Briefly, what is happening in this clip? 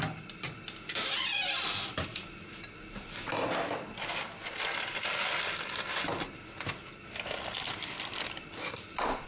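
Kitchen handling sounds of a breakfast bowl and spoon: dishes and cutlery knocking and clinking, with three sharp knocks spread through.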